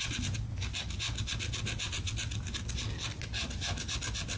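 A pen tip scratching the coating off a scratch-off lottery ticket in quick short strokes, several a second, faint and steady.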